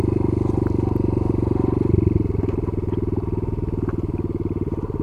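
Honda Monkey's small single-cylinder four-stroke engine running at low, steady revs, its exhaust pulsing evenly, with a brief rise about two seconds in.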